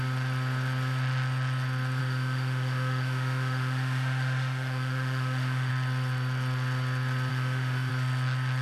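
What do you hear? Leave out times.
Electric motor and propeller of a Reely Phönix RC plane, recorded on board, droning steadily in flight.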